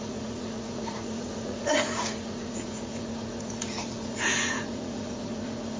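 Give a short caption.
A steady low hum.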